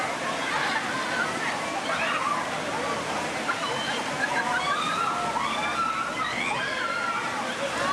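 River water sloshing and splashing around a group of people wading waist-deep, under many overlapping high-pitched voices chattering and calling out together.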